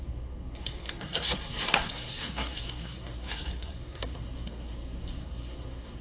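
Light clicks and taps of fingers handling a smartphone and its case, bunched over a few seconds and loudest about one and a half seconds in, then fading to a faint hum.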